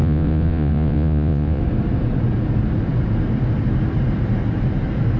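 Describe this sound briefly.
Steady cabin noise inside an Airbus A350-900 airliner descending on approach: a low, even drone of airflow and the Rolls-Royce Trent XWB engines, with faint steady tones running through it.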